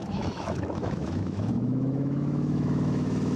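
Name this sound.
motorboat engine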